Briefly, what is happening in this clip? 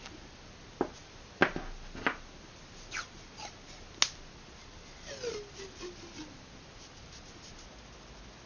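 Rolls of washi tape handled on a tabletop: scattered light clicks and taps as the rolls are picked up, pressed together and set down.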